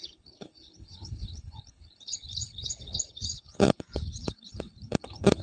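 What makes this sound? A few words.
bird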